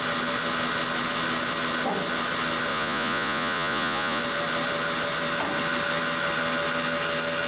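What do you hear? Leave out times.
A vehicle engine idling steadily, most likely the flatbed tow truck's, with voices in the background.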